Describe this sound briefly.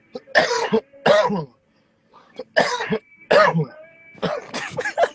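A person coughing repeatedly: short, harsh coughs, mostly in pairs, about seven in all.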